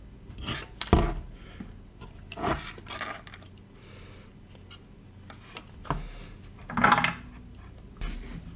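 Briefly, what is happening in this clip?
Irregular handling noises on a wooden workbench: a circuit board, capacitors and desoldering wick being picked up, set down and rubbed. Scrapes and small knocks come and go.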